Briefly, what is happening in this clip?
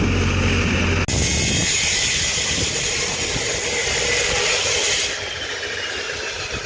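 Kobelco crawler excavator's diesel engine running steadily while it digs.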